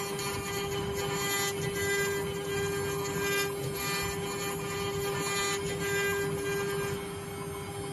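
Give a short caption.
Woodworking CNC router spindle running with a steady high whine while its bit carves into a block of wood.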